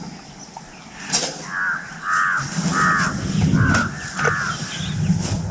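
An animal calling: five short, harsh calls in quick succession starting about two seconds in, over a low rumble, with a few sharp clicks.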